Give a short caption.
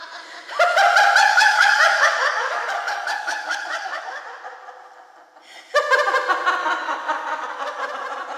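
A woman laughing hard in rapid ha-ha pulses, in two long bouts that each start loud and fade away.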